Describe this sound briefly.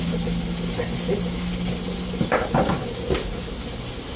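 Scattered sharp knocks of a kitchen knife on a plastic cutting board.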